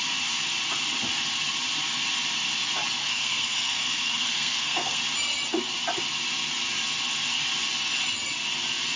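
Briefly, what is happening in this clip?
Vertical band saw ripping rain tree wood: a steady high whine of the blade cutting through the timber, with a few short knocks of wood along the way.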